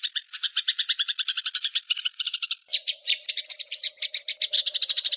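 A flock of sparrows chirping in a dense, rapid chatter of short high chirps, about ten a second. A steady hum joins in about two and a half seconds in.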